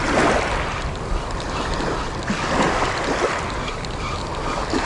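Small waves washing in on the shore, with two louder surges about two seconds apart over a steady rush of water and wind.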